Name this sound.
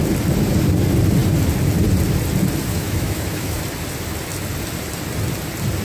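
thunderstorm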